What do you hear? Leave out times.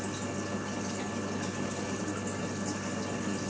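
Reef aquarium's pumps and circulating water running steadily: an even water rush over a constant low hum, with faint steady higher whines.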